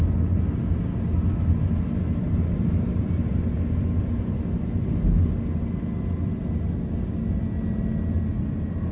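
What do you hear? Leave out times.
Scania K230UB bus's five-cylinder diesel engine and road noise heard from inside the passenger cabin as the bus drives along at a steady speed, with a faint high whine over the engine hum.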